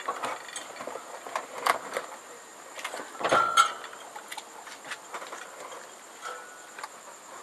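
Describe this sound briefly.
Scattered light taps, clicks and rustling of hands handling parts and material in a car's rear compartment, over a steady high-pitched chirping of crickets.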